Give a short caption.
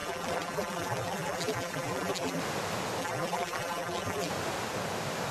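Waterfall in heavy flow, foaming whitewater pouring over rock in a loud, steady, unbroken rush.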